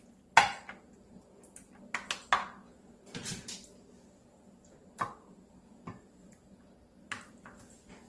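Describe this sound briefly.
A plastic spoon knocking and scraping against a metal skillet and a glass baking dish as meat sauce is spooned in, in scattered irregular clicks and taps.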